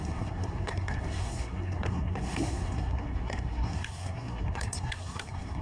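Water sloshing and trickling over a steady low rumble, with scattered sharp clicks and small knocks, the loudest few about three and a half to five seconds in.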